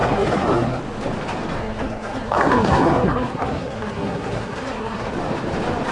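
Bowling alley noise: a ball rumbling down the lane, with a sudden loud clatter of pins being struck about two and a half seconds in, which fades over about a second.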